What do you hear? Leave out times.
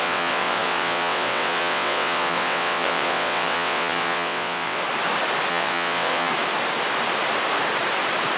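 Mountain river rushing steadily over rapids.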